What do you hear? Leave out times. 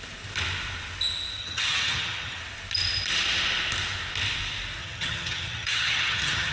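A volleyball being played.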